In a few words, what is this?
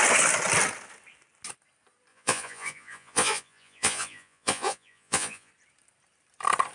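machete chopping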